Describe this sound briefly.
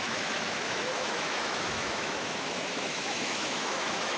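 Water rushing over boulders in a rocky stream just below a small waterfall: a steady, even rush.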